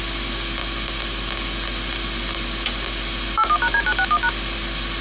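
A rapid string of touch-tone (DTMF) dialing beeps, the 'phone dial noise' recorded on a VHS tape's soundtrack, lasting under a second a little past halfway, over a steady tape-playback hum.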